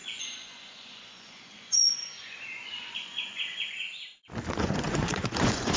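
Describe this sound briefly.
Forest bird calls.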